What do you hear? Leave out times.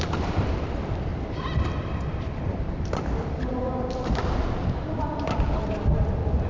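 Badminton rally.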